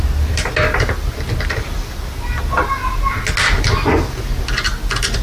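Small clicks and taps of plastic and metal as a clothes iron's handle cover and cord strain relief are fitted back and a screwdriver is worked into the handle, with the sharpest click about three and a half seconds in.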